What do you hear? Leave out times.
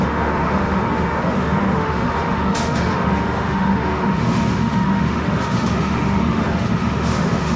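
Steady low drone of commercial kitchen equipment with a faint steady whine, and a few brief scrapes of a metal spatula on the flat dosa griddle as the layered dosa is lifted.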